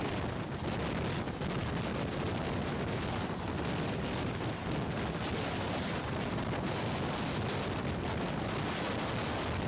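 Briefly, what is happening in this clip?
Loud, steady rush of Indian Railways passenger coaches passing a few feet away at high speed: wheels running on the rails with heavy wind buffeting the microphone.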